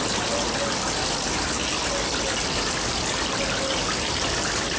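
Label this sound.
background noise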